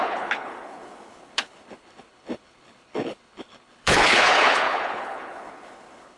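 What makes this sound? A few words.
rifle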